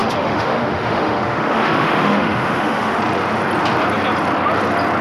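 A small open vehicle's engine running steadily while driving, with road and rattle noise heard from on board.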